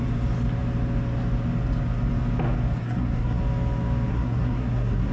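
Steady mechanical hum, with a single light click almost two and a half seconds in.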